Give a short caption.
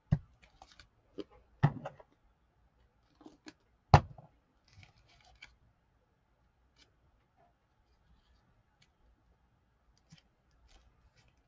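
Craft supplies handled on a desk: a scattered run of light taps and clicks.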